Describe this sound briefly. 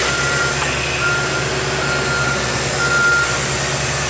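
Cat excavator's diesel engine running steadily while its bucket tears apart and crushes a wood-framed garage: cracking, splintering timber and crashing debris.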